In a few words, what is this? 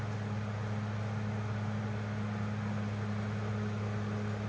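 bulldozer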